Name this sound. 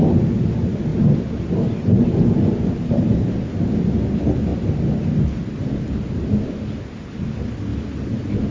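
thunder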